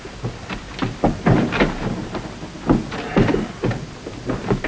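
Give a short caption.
Irregular knocks and clunks of a door being opened and shut and objects being handled, about a dozen in all.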